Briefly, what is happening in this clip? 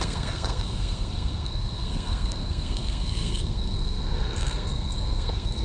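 Insects droning in one steady high tone, over a low rumble, with a few faint short clicks.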